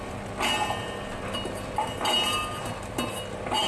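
Handfuls of green peas tipped from a steel bowl into a steel mixer-grinder jar: about five separate light metallic clinks and rattles, each with a short ring.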